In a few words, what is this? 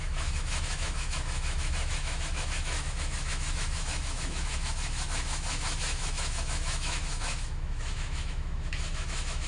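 scrubbing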